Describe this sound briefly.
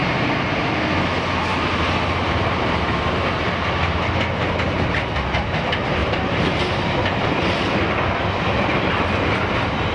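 Freightliner Class 66 diesel locomotive hauling an intermodal container train.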